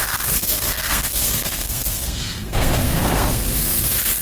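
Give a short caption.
Hands scooping, squeezing and pressing handfuls of dry, crumbled soap, a crisp crunching rustle that swells and fades in repeated waves as the crumbs are gripped and let fall.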